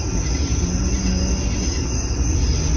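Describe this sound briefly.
Crickets chirping in a continuous high trill, over a low steady rumble.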